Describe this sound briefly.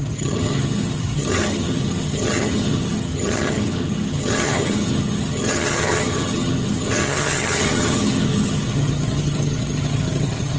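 Honda single-cylinder four-stroke motorcycle engine revved through a newly made handmade racing exhaust.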